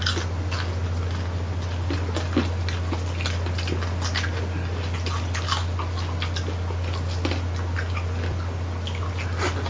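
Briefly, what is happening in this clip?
Close-miked chewing and crunching of crispy roasted pork skin and meat (lechon) by several people eating with their hands: many short, irregular crackles and wet chewing sounds. A steady low hum runs underneath.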